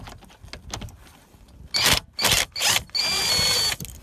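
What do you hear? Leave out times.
Handheld power driver backing a screw out of the steering-column trim: light clicks and rattles of bit and screw.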